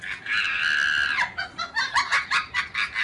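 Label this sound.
cat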